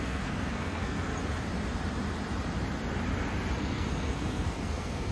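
Small waterfalls and cascades of a river rushing steadily: an even, unbroken noise with a deep rumble underneath.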